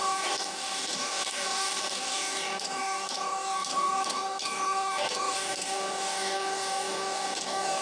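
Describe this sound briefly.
Pneumatic brad nailer driving nails into pine boards: many sharp shots at irregular intervals, often a few in quick succession. A steady hum runs beneath them.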